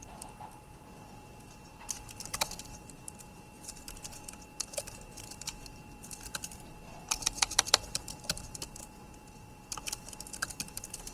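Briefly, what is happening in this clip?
Typing on a computer keyboard.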